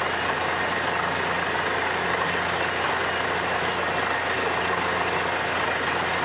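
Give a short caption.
Truck-mounted borewell drilling rig running steadily under load as it drills, with water and rock cuttings blasting out of the hole around the drill pipe. A loud, continuous roar with a steady low hum and a slow regular pulsing underneath.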